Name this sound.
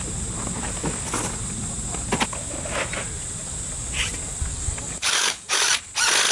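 power tool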